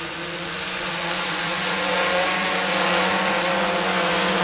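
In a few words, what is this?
quadcopter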